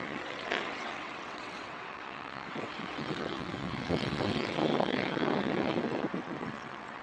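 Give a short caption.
Boeing 777 twin-jet airliner climbing out after takeoff.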